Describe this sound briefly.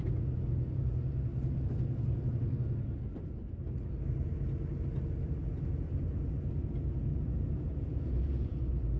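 Truck's diesel engine and road noise heard from inside the cab while driving, a steady low rumble whose engine note shifts a few times.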